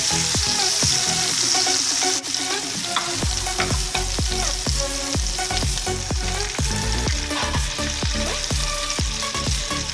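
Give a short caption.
Butter and olive oil sizzling steadily in a hot enameled cast-iron skillet as sesame-crusted ahi tuna steaks are laid in to sear.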